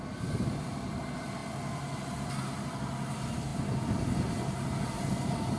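Deutz-Fahr Agrotron 7250 TTV tractor's six-cylinder diesel engine running steadily under load while pulling a five-furrow Kverneland ES-85 mounted plough through the soil.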